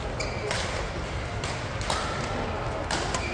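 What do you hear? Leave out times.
Badminton rackets striking shuttlecocks across a busy hall.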